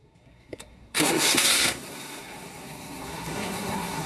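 Maruti Suzuki three-cylinder petrol engine with distributor ignition starting up: a short, loud burst about a second in, then it settles into steady running at idle.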